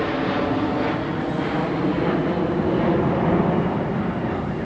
吉安溪, Ji'an Township - Streams of sound
Streams of sound, Traffic Sound, Combat aircraft flying through, Very hot weather
Zoom H2n MS +XY